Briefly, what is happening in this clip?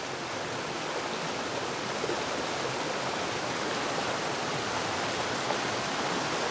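Rushing water of a mountain waterfall.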